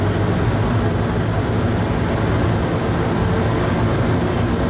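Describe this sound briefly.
Plane Train automated people mover running at speed through a tunnel, heard from inside the lead car: a steady rumble of the rubber tyres on the concrete guideway with a low motor hum.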